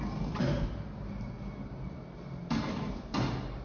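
A weight plate being loaded onto the sleeve of a plate-loaded gym machine: a knock about half a second in, then two sharp knocks near the end as the plate goes on.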